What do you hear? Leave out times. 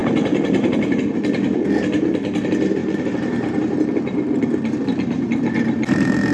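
Yamaha RX two-stroke single-cylinder motorcycle engine running under way, heard from the rider's seat.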